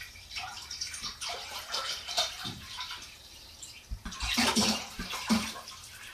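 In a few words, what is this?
pouring water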